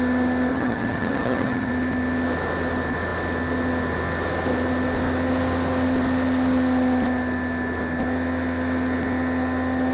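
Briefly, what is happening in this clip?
RC model airplane's motor and propeller running at a nearly steady throttle, a loud, even buzz with one strong held pitch, heard close up from a camera on the airframe with wind rumble on the microphone.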